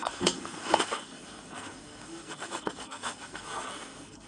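Light clicks, taps and rustling from gloved hands handling small parts and tools, with sharper clicks about half a second and a second in.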